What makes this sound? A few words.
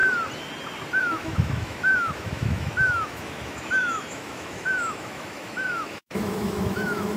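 bird, honeybees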